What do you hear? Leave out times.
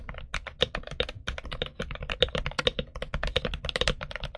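Continuous fast typing on an FL Esports CMK98 full-size mechanical keyboard fitted with Kailh Box Red linear switches and PBT SA-profile keycaps, heard close up as a dense, steady run of keystroke clacks. The sound is not too loud and a little listless, lacking oomph.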